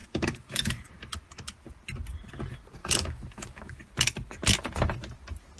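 Irregular clicks, taps and clunks of hands working on the plastic housing, connectors and metal parts of a BMW i3 high-voltage battery safety box as it is taken apart.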